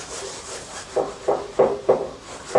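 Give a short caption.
Whiteboard being wiped with a handheld duster.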